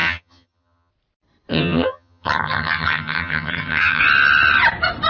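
Snickering laughter for about three seconds, preceded by a short noisy burst and a brief cry that dips and rises in pitch.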